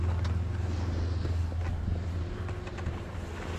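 Wind rumbling steadily on a first-person camera's microphone while skiing downhill, with the hiss of skis sliding over groomed snow and a few faint clicks.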